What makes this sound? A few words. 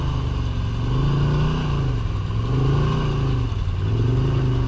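engine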